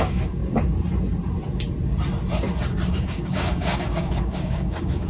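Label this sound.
paintbrush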